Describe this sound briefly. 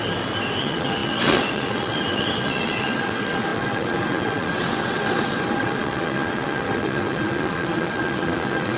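NJ Transit commuter train rolling past a platform in an enclosed underground station.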